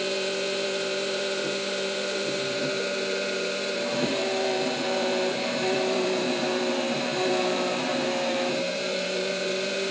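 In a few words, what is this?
CNC router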